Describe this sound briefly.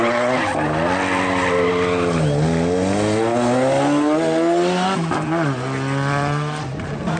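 Rally car engines revving hard through donuts on tarmac.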